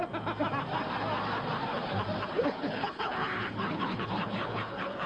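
Several people laughing and chattering over one another, with a burst of laughter a little past the middle.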